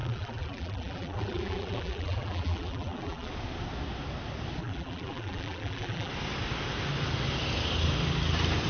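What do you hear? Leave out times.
Street traffic.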